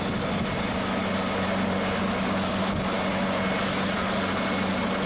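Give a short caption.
AgustaWestland AW139 helicopter running steadily on the ground, its twin turboshaft engines and rotor turning at a constant speed. A steady rotor thrum sits under a thin, high turbine whine.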